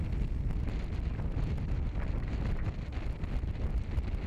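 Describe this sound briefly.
Wind buffeting a keychain camera's tiny microphone: a loud, steady low rumble.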